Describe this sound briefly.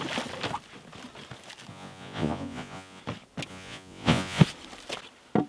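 A folding canoe being handled and launched from a rocky shore.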